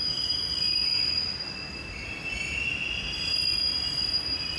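Busan Metro Line 1 subway train pulling into the platform behind the screen doors: a low rumble of the cars with high, steady wheel squeal over it, its pitch wavering.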